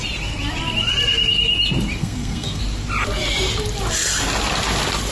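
Birds calling in the background, with a rapid, evenly pulsed high trill lasting over a second near the start and scattered short chirps. A short noisy scrape comes about three and a half seconds in.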